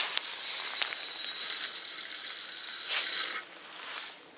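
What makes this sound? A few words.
fishing reel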